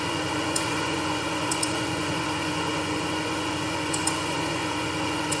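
Computer mouse clicking: a single click, then three quick pairs of clicks, over a steady electrical hum.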